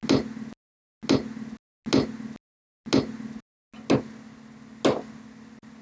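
A finger tapping on a tabletop: seven sharp taps, about one a second.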